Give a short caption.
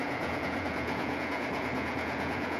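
Dhol-tasha troupe drumming: many dhol barrel drums and tashas playing together in a loud, fast, unbroken rhythm.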